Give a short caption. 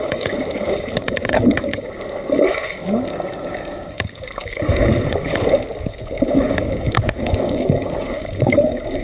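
Muffled underwater sound heard through a GoPro's waterproof housing: water gurgling and sloshing around the camera, with scattered sharp clicks and knocks.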